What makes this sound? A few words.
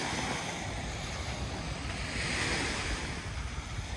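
ocean waves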